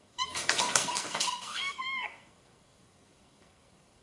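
A house of Uno playing cards collapsing onto a wooden table: a sudden quick clatter of cards falling, starting about half a second in and lasting about a second. Over it runs a high squeaky tone that jumps up in pitch and then slides down and stops a little past two seconds in.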